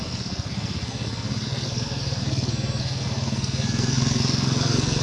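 An engine running with a steady low hum, growing louder over the second half.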